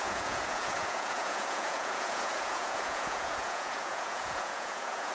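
Steady rushing outdoor noise of wind and surf, with irregular low wind buffeting on the microphone, easing slightly toward the end.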